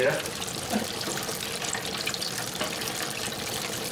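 Breaded chicken deep-frying in a wire basket in a commercial fryer: the hot oil bubbling and crackling steadily.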